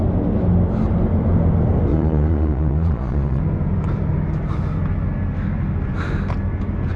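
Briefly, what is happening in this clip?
Road train truck's diesel engine idling steadily.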